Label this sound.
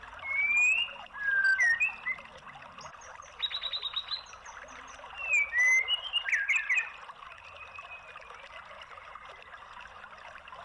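white-rumped shama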